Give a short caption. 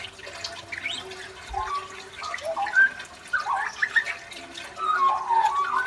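Australian magpie singing quietly.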